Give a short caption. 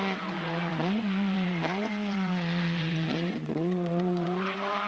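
Rally car engine held at high revs on a tarmac stage, its pitch dropping briefly and climbing straight back several times.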